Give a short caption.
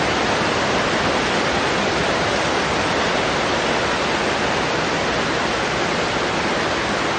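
Heavy rain falling steadily on a garden and shade netting: a dense, even hiss that holds constant throughout.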